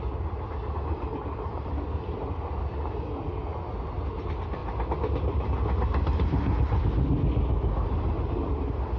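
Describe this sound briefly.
WDP-4B diesel locomotive sounding its multi-tone horn.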